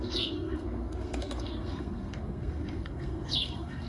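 Several cats and kittens crunching dry kibble from plates: a steady scatter of small crisp clicks. Two brief high chirps cut in, about half a second in and near the end.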